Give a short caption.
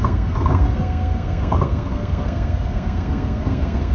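Keikyu 600 series train with a Mitsubishi GTO VVVF inverter pulling away, heard from inside the car.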